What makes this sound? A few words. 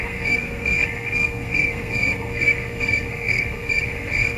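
cricket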